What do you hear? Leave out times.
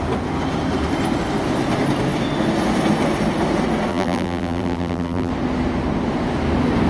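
Renault Agora city buses, standard and articulated, driving past one after another, their diesel engines running and rising and falling in pitch as they pull away, over street traffic. The sound changes abruptly several times.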